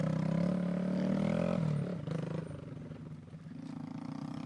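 Honda Grom's small single-cylinder four-stroke engine revving under throttle while the bike crosses a log on a dirt trail: the revs climb, drop off about one and a half seconds in, and rise steeply again near the end.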